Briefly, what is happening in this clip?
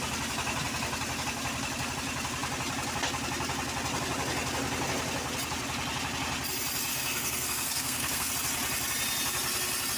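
Homemade engine-driven bandsaw mill running steadily while its blade slices lengthwise through a teak slab: a constant engine drone under the noise of the blade cutting wood.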